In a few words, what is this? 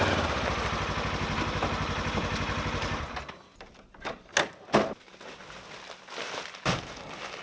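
vehicle engine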